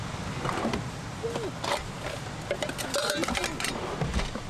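Plates clattering as a wooden camp-kitchen drawer is opened and a plate is taken out: a few short knocks and clinks over a steady low rumble.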